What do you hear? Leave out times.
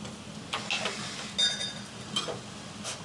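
Wood fire crackling in a barrel stove: scattered, irregular sharp pops and clicks.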